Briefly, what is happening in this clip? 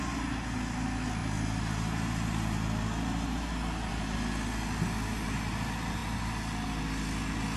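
Caterpillar 320D hydraulic excavator's diesel engine running under working load.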